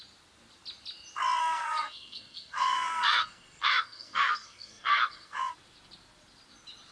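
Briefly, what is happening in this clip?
Crows cawing in bursts of harsh calls, several in quick succession, with quieter runs of short clicking sounds between the bursts.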